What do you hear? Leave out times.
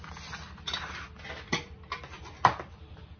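Irregular metallic clinks and clicks as a bolt is threaded through a steel hitch-mount tube and a flat stamped wrench is fitted and turned on its head to pull the shaft tight, over a steady low hum.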